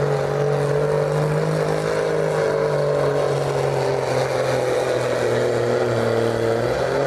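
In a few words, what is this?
diesel truck engine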